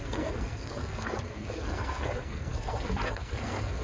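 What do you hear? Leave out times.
Small lake waves lapping over the wet wooden planks of a dock, a continuous run of small, irregular splashes and trickles as the water washes up and drains back.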